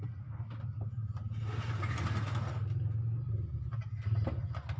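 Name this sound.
motorcycle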